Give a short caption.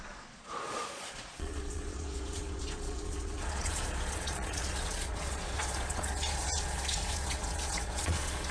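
A sharp knock.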